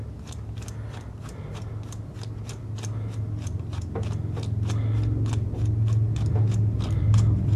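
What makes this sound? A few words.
screwdriver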